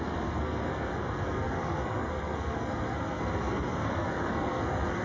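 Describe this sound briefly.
Steady low rumble of a Railion class 6400 diesel-electric shunting locomotive running, under a constant rushing noise.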